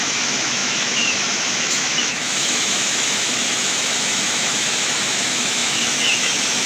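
Water pouring over a low concrete weir and churning white in the shallow pool below: a steady rushing noise.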